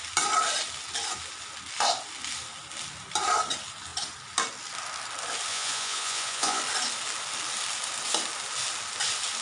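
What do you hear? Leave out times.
Boiled rice stirred into fried cumin seeds in a hot metal kadai: a steady sizzle, with a metal ladle knocking and scraping against the pan many times.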